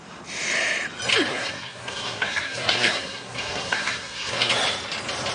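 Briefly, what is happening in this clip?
Gym cable pulldown machine worked through repetitions.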